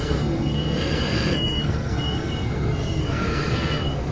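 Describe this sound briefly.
Train running, heard from inside the carriage: a steady low rumble of wheels on track.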